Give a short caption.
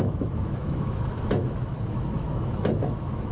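Mine-train roller coaster climbing its chain lift hill.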